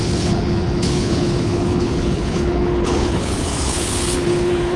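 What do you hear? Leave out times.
Gravity-feed spray gun on compressed air hissing in repeated bursts as the trigger is pulled and released, laying paint onto a fibreglass body. A steady hum and low rumble run underneath.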